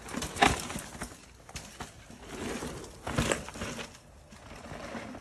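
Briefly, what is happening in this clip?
Mountain bikes riding a dirt trail: tyres rolling and scrabbling over dirt and loose stones.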